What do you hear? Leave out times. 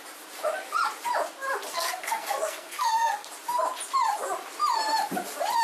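Newborn German shorthaired pointer puppies squeaking and whimpering while rooting under their mother to nurse.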